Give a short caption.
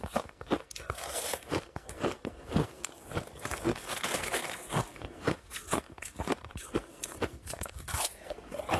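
Crushed ice being bitten and chewed, a dense run of sharp, loud crunches close to the microphone.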